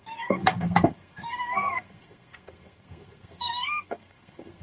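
A young kitten, about three and a half weeks old, mewing three times in short high calls that rise at the end, the first two close together and the third about two seconds later. A few sharp clicks come during the first mew.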